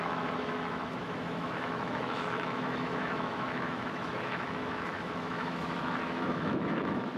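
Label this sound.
vehicle engine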